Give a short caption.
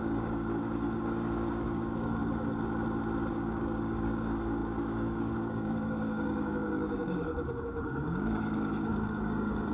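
Vehicle engine heard from on board while cruising at a steady speed.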